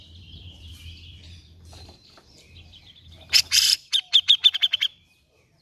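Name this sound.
bulbul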